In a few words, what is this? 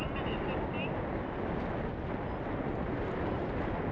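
wind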